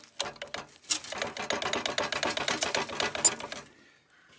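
Rapid metallic rattling and clattering for about three and a half seconds, stopping abruptly, as the radial arm saw's heavy motor is shaken and shifted in its cast-iron yoke to work it loose.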